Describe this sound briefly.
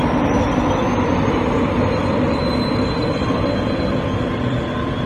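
LNER Class 91-hauled InterCity 225 train running into the platform, growing louder as it passes close by, with high wheel and brake squeals as it slows.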